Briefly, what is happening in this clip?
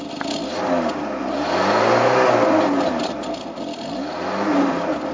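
VW Golf Mk2's 1.3-litre four-cylinder petrol engine breathing through a TA Technix EvoG2 60 mm aftermarket muffler, idling and revved several times.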